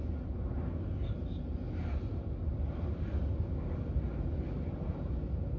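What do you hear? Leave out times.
Steady road-traffic rumble, with scattered brief higher-pitched sounds over it.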